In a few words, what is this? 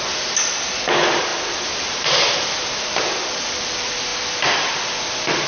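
footsteps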